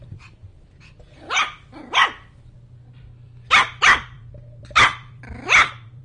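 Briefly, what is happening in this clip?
A puppy barking in short, sharp yaps, about eleven barks often coming in quick pairs, over a faint steady low hum.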